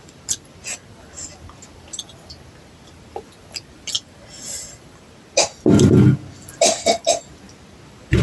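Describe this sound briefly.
Close-miked eating sounds: chewing, lip smacks and small wet clicks of hand-eaten rice and fish.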